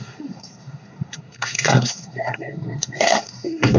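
Small cardboard card box handled and slid across a desk mat: a few short scuffs and rustles, the loudest about two seconds and about three and a quarter seconds in, with soft ticks between.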